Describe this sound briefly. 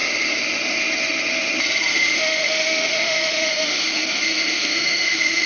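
Bandsaw running steadily, its blade cutting slowly through a thick laminated plywood blank to free the drawer of a bandsaw box. A steady hum with a thin, slightly wavering high tone over it.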